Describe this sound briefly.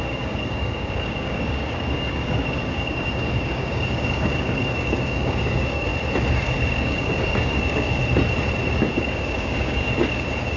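English Electric Class 40 diesel locomotive D213 running steadily, its 16-cylinder English Electric engine droning under the high steady whistle of its turbochargers, the whistle the class is nicknamed for.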